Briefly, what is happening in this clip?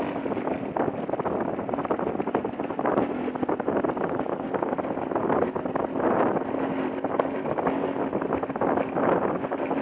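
Trucks on the road: steady engine drone with road noise and a low hum.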